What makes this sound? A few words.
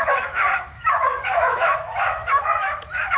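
dog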